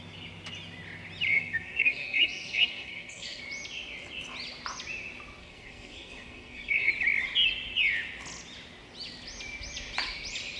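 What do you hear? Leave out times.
Birds chirping in quick repeated series of calls, with a few sharp knife taps on a wooden chopping board as bitter gourd is sliced.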